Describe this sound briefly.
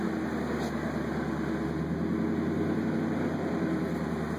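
Pickup truck engine idling steadily.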